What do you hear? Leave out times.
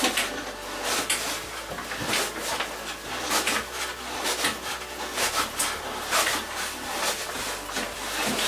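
Shower hose being unscrewed by hand from the bottom of an electric shower unit: irregular clicks, knocks and scrapes of the plastic fitting and hose as it is worked loose, a fitting that takes a while to come undone.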